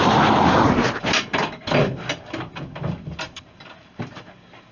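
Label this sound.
dog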